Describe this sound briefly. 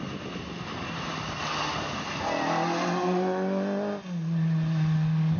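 Rally car engines at high revs as cars pass at speed, a Ford Fiesta and a Mk2 Ford Escort among them.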